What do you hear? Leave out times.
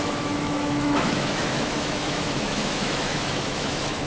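Slaughterhouse processing machinery running.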